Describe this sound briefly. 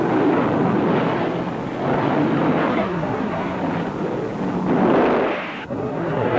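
Rolling rumble of airstrike bomb explosions, swelling and fading several times.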